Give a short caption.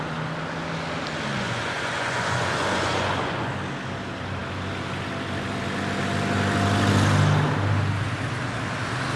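Road traffic.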